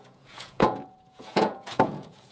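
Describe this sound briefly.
2x6 wooden boards knocking and clattering as they are turned over by hand on a sawmill's steel bed: about seven sharp thunks.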